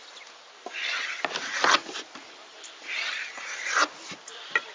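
Kitchen knife drawn through a thin rolled-out sheet of dough on a wooden board, cutting it into strips: two long scraping strokes about two seconds apart, each ending in a sharp tap of the blade on the wood.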